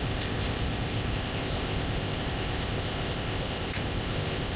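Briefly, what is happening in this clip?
Small clicks and rubbing of wire spade connectors being handled and pushed onto a replacement AC run capacitor's terminals, over a steady low hum.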